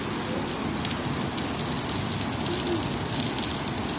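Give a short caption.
Steady rain falling on a wet concrete rooftop: an even hiss with scattered sharper drop ticks.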